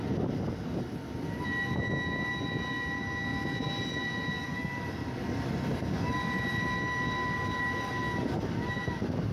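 A train whistle sounding in long steady blasts, with a short blast near the end, over the constant rumble and clatter of the moving train on the track.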